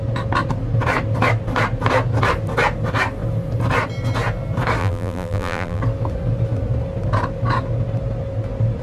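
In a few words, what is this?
knife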